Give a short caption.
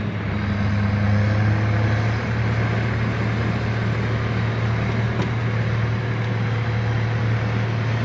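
Heavy diesel engines running steadily.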